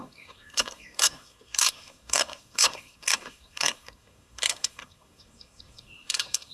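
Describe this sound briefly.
17 mm ratcheting wrench clicking as it tightens a banjo bolt into a fuel filter housing.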